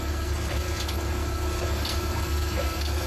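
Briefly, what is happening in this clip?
Sunnen CK-10 cylinder hone stroking in a cylinder of a Sprinter van engine block, its motor humming steadily while honing oil is pumped and splashes over the block, with a few faint ticks.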